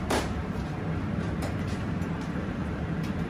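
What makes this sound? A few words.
kitchen handling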